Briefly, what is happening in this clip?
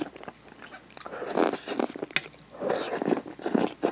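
Close-up eating: biting and chewing a nori-wrapped rice ball, with wet mouth clicks.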